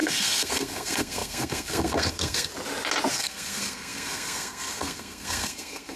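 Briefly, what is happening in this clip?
Irregular clicks, knocks and scrapes of hand tools and a double-socket faceplate as the faceplate is unscrewed and handled, with small screws set down.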